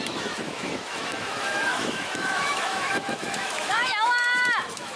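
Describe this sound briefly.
Spectators' voices calling out at the trackside, overlapping.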